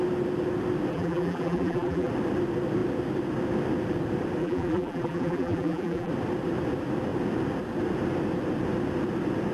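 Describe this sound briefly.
JR Freight EH200 electric locomotive's on-board equipment running at close range: a loud, steady whir with a constant hum.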